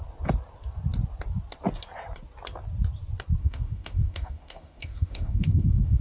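A quick, even series of sharp, high-pitched ticks, about three to four a second, starting about a second in and stopping just before six seconds, over a low, uneven rumble of wind or handling on the microphone.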